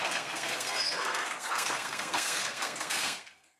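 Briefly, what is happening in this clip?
Sectional garage door pulled down by hand, rattling and rumbling on its rollers and tracks.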